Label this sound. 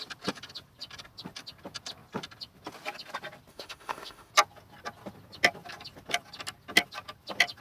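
spanner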